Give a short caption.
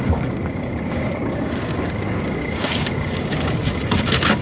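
Small river fishing boat's engine running steadily under a noisy hum of water.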